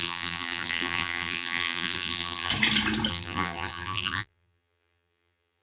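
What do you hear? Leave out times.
Kitchen tap running onto green lentils being rinsed and rubbed by hand in a plastic colander over a sink.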